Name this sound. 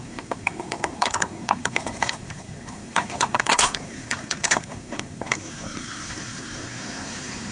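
clicks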